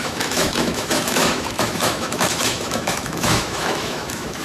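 Tear strip of a cardboard book mailer being pulled open: a faint run of irregular crackling clicks and small rips, with one sharper rip a little before the end.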